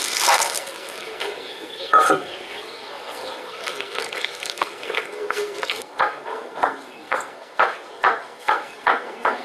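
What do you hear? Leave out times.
Chef's knife chopping garlic cloves on a wooden cutting board.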